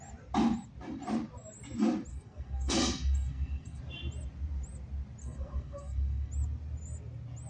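Pet budgerigars giving four short, harsh calls in the first half, the last the loudest, over a faint high chirp repeating about twice a second.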